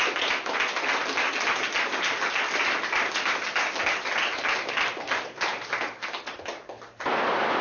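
A roomful of students applauding, the clapping dense at first, then thinning and fading over about seven seconds. A steady hiss cuts in abruptly near the end.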